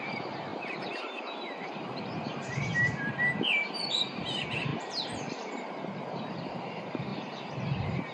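Birds chirping faintly in short high calls, scattered through the middle, over quiet outdoor background noise.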